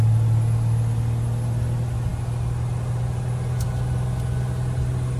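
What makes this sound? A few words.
diesel engine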